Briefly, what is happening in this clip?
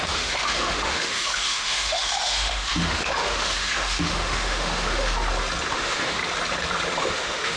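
Kitchen faucet running steadily into a sink while a ceramic mug is washed by hand under the stream, with a few light knocks from the mug against the sink or tap.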